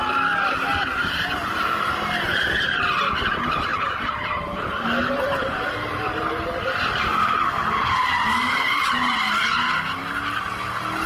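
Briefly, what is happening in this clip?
Car drifting.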